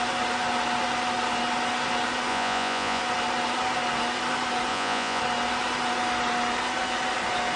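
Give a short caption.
A few clicks from the dial of a Tefal Blendforce countertop blender.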